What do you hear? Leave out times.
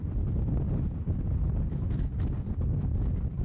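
Loud, gusting wind buffeting the microphone, a steady low rumble with faint scattered clicks above it.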